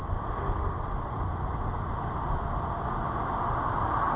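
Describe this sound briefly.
A car driving slowly on city streets: steady low rumble of tyres on asphalt and engine, with a faint whine that wavers in pitch now and then.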